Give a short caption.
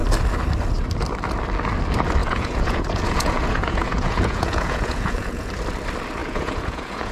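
Mountain bike ridden along a dirt trail: continuous tyre noise and wind on the microphone, with frequent clicks and rattles from the bike.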